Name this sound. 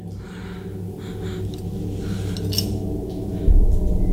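breathing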